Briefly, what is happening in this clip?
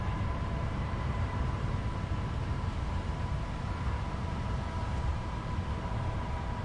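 Truck on the move: a steady diesel engine drone and road rumble, with faint whining tones that slowly drift up and down in pitch.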